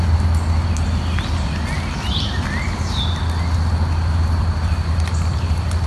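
Outdoor ambience: a steady low hum under an even hiss, with a few short bird chirps, sweeping up or down in pitch, between about a half and three seconds in, and scattered faint ticks.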